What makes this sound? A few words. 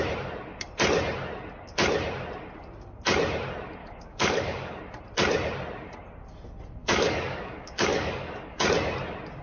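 pistol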